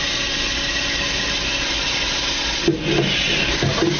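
Steady rushing background noise of a commercial fast-food kitchen.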